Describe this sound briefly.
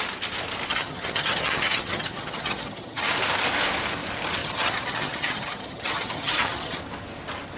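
Clear plastic rain bonnet crinkling and rustling in irregular bursts as it is handled and its ties fastened under the chin.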